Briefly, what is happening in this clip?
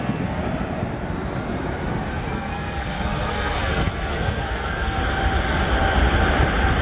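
Airliner's jet engines, a steady rush growing louder as the aircraft comes closer.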